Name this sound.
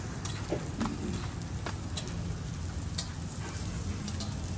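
spatula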